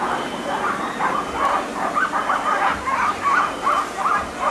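A team of sled dogs barking and yipping in a steady chorus of short, quick barks, a few a second, eager to run as they wait at the start line.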